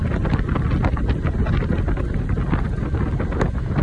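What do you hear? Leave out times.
Wind buffeting a phone's microphone from a moving vehicle: a steady loud rush of wind and road noise with frequent crackling gusts.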